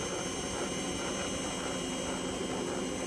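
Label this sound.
electric mixer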